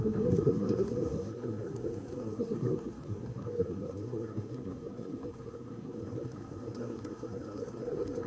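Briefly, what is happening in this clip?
Underwater noise picked up through a camera housing: a muffled steady rush.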